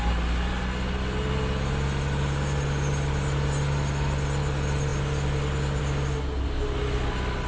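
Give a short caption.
Zetor 7211's 3.6-litre four-cylinder diesel tractor engine working hard while accelerating uphill, heard from inside the cab.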